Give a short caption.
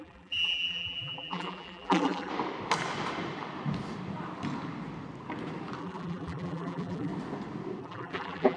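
Hockey play on a rink: sharp knocks of sticks and puck over the steady scraping of skates.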